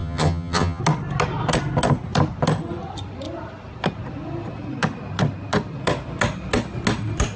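A hammer tapping a steel expansion anchor bolt through a mounting bracket into concrete. It lands about three sharp blows a second, with a pause of about two seconds midway.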